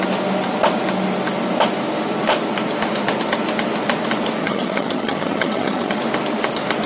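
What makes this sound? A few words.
click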